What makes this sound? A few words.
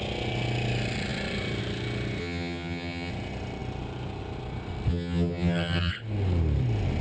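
car engine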